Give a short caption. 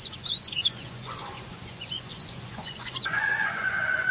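Background bird calls: a chicken clucking and small birds chirping on and off, with a few sharp clicks from plastic parts being handled.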